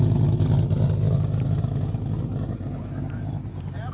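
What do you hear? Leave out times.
Modified 2005 Mustang idling with a thumping cam sound from aftermarket Hot Rod Cams camshafts, heard through an SLP Loudmouth exhaust.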